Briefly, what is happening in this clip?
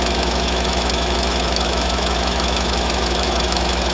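A steady low hum with hiss, unchanging throughout.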